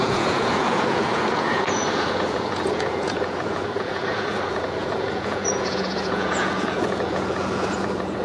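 Steady rumble and hiss of outdoor background noise, with a few faint, brief high chirps.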